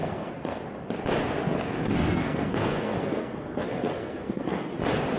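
Aerial fireworks bursting in quick succession at night, one sharp bang about every half second to a second, with crackling and hissing sparks in between.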